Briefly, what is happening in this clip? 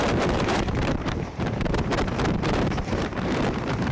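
Loud, constant wind buffeting the microphone, held out at the door of a Mumbai suburban electric local train running at speed.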